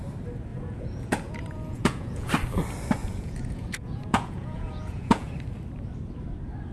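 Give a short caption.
About eight sharp knocks and slaps at irregular intervals, over a steady low rumble of water and wind.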